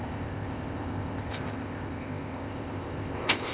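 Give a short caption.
A school bus engine idling steadily, heard from inside the cab.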